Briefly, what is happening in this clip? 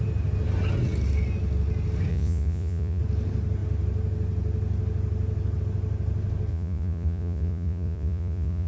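Old Chevy C10 pickup truck's engine and road noise heard from inside the cab while driving, a steady deep drone that changes abruptly a few times.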